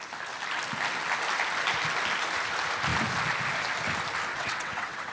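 Audience applause in a conference hall, swelling in the first second, holding steady, then fading near the end.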